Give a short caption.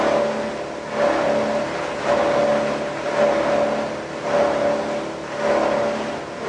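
A PET bottle washing line running.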